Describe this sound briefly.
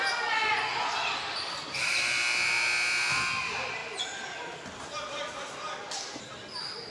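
Indoor basketball game sound in a large gym: a ball dribbled on the hardwood floor, sneakers squeaking and a crowd of spectators talking and calling out.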